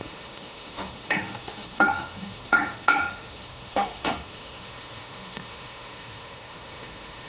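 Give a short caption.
Sliced onions, tomatoes and turmeric frying in hot oil in an aluminium pot, a steady sizzle.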